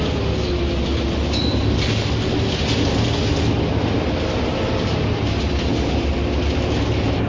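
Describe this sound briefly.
Volvo Olympian double-decker bus's diesel engine and drivetrain heard from inside the lower deck while the bus is driving.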